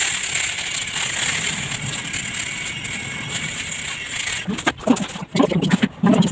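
Electric hair clipper running steadily for about five seconds, then switched off; after it come low, indistinct voices and a few sharp clicks.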